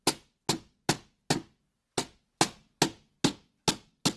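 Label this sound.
power drill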